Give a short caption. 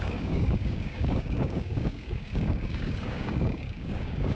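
Wind buffeting the microphone of a camera on a mountain bike descending a dirt downhill trail, with the bike rattling and knocking over rough ground.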